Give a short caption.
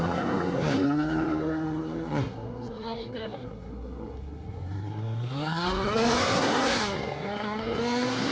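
Dodge Challengers launching hard one after another. The engine pitch climbs and falls back at each gear change, several times in quick succession, with a hiss of spinning tires at each launch.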